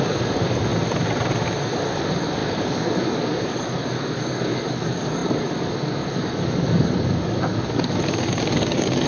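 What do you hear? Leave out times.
Automatic car wash heard from inside the car: water jets spraying and pelting the windshield and body as a steady, loud rushing hiss over a low rumble.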